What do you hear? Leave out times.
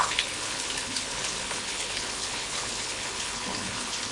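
Flour-dredged fresh anchovies frying in hot olive oil in a frying pan.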